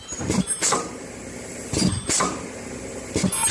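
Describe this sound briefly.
Ultrasonic welding machine for N95 mask ear loops cycling over and over.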